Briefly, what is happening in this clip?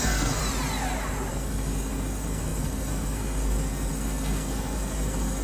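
CNC milling machine cutting a casting with a small end mill.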